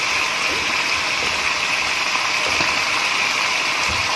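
Tomato and onion masala with a little water sizzling and simmering steadily in a steel wok, with a few faint touches of a steel slotted spoon against the pan.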